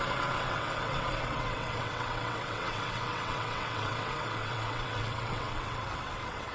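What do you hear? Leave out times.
Motorcycle engine running steadily while the bike is ridden, with a constant rushing noise over it.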